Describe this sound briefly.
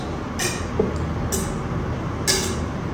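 A person drinking from a bottle in long pulls.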